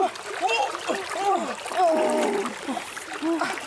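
Splashing in shallow river water, with a string of short rising-and-falling vocal calls and one longer, wavering call about two seconds in.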